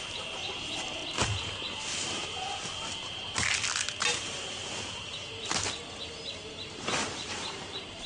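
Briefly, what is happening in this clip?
Rustling of ferns and dry bamboo leaves, with scattered sharp snaps and cracks, as a person moves through forest undergrowth harvesting red bamboo shoots.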